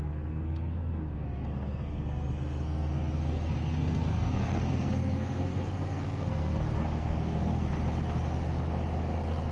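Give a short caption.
Car engine and road noise heard from inside the cabin.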